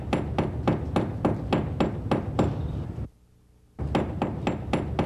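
Hammer striking the wooden hull of a boat in quick, even blows, about four a second, each with a short high ring. The blows stop for under a second a little past three seconds in, then carry on at the same pace.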